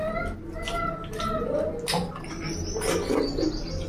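Close-up mouth sounds of eating mutton on the bone by hand: wet sucking and chewing with sharp clicks, and short wavering high-pitched squeaks in the first half.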